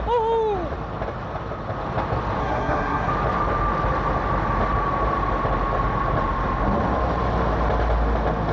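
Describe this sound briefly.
Heard from inside the cabin, a C6 Corvette's built V8 with a stage 4 custom camshaft, headers and a loud full exhaust climbs in pitch several times as the car accelerates through the gears, with a steadier cruising drone in between.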